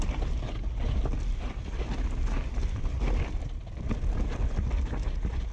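Downhill mountain bike descending a dirt forest trail: wind rumbling on the GoPro's microphone, tyres rolling over the dirt and the bike rattling over bumps with many small knocks.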